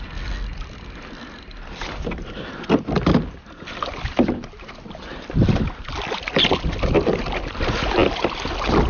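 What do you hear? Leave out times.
Wahoo being gaffed and hauled aboard a kayak.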